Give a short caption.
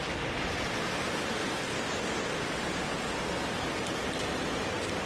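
Steady loud rushing noise like moving air.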